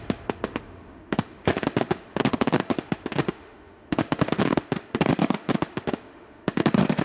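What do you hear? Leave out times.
Daytime aerial fireworks. In the first part, repeated shell bursts come with falling hissy tails.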